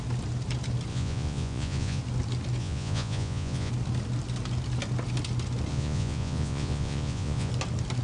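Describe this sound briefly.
A steady ambient sleep-soundscape bed.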